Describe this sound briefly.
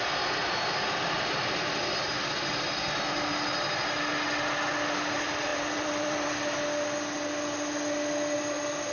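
Jet engines of a Boeing airliner at takeoff thrust, a steady loud whine with several held tones over a rushing noise.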